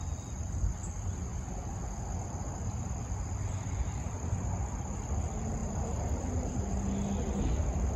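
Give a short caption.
Crickets chirping in a steady, high-pitched chorus over a low rumble.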